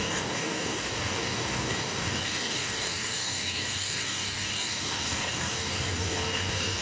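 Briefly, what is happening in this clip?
Amtrak Superliner bilevel passenger cars rolling past close by: a steady rumble of steel wheels on rail.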